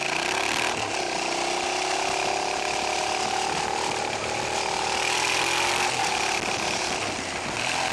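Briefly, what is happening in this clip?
Twin-cylinder motorcycle engine running under way, its pitch rising and falling over and over with throttle and gear changes, under heavy wind rush. The camera's audio is set too loud, so the sound is harsh and distorted.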